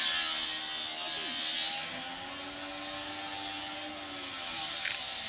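A steady mechanical drone from a distant motor, with a hum that bends slightly in pitch in the middle, and one light click about five seconds in.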